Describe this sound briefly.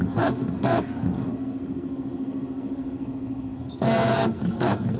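Epson L6270 ink-tank inkjet all-in-one printer making a photocopy.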